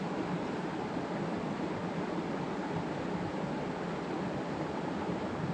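Creek water running steadily over and between a low line of rocks in a shallow riffle, an even, unbroken rush.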